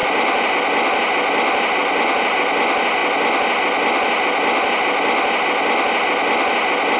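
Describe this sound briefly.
Steady, hissy diesel engine sound from an O scale model locomotive's onboard sound system, played through a small speaker while the train stands still.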